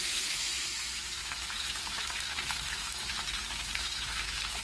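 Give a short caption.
Baung catfish frying in hot oil with turmeric spice and onion.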